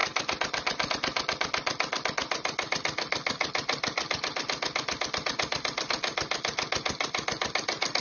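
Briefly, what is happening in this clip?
Model open-crank four-stroke engine, 24 mm bore and stroke, running with a rapid, even beat of sharp clicks.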